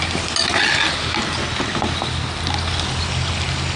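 Metal spoon scraping and tapping against a clay cazuela and clay plate as fried potato strips are scooped out: a few light clinks and scrapes, bunched together about half a second to a second in, then single ones.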